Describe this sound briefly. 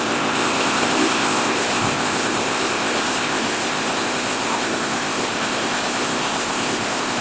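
A river rushing steadily, an even unbroken wash of water noise.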